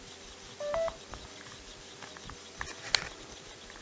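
Telephone line tones on an outgoing call as it connects: a faint steady tone with a few short beeps about a second in.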